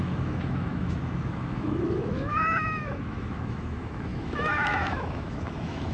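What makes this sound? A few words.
cat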